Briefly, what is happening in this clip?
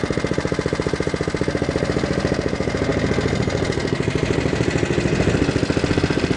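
Single-cylinder engine of a two-wheel walking tractor running steadily under load as the machine drives along a dirt road and onto a rising track, a rapid, even pounding beat.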